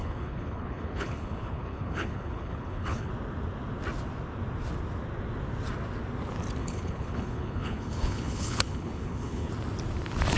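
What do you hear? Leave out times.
A baitcasting fishing reel being cranked.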